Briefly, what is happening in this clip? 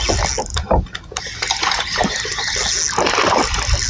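Water splashing and sloshing at close range, with a few sharp knocks and low thumps, as a hooked fish thrashes at the surface beside the kayak.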